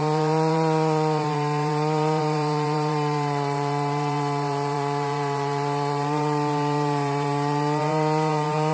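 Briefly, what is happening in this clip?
Husqvarna 395XP two-stroke chainsaw ripping a log in a Granberg Alaskan mill, running steadily at full throttle under load.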